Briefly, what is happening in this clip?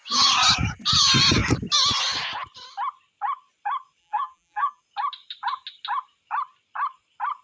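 White-breasted waterhen calling.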